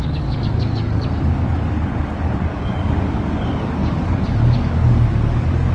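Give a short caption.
A steady low rumble.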